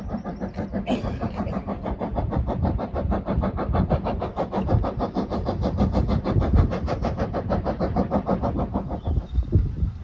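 Steam locomotive working towards the station with a rapid, even exhaust beat, about six chuffs a second, heard from a distance; the beat fades out near the end.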